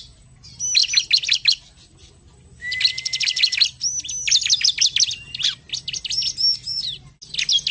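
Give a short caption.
Bar-winged prinia (ciblek) singing: repeated bursts of fast, high chirps with short pauses between them. Several bursts open with a short lower note.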